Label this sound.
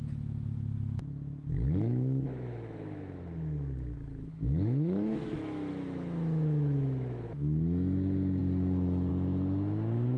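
car exhaust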